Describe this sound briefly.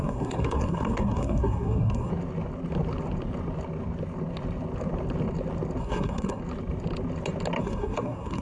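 Fat bike rolling over a dirt track, heard from a camera mounted on the bike: a steady low rumble of the wide knobby tyres and wind.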